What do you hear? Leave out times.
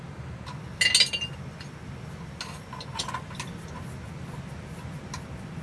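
Metal pots and kitchen utensils clinking and knocking.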